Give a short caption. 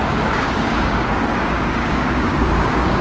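RVZ-6 tram running with its electric traction motors whining.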